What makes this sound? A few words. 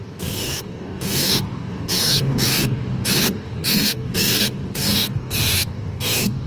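spray can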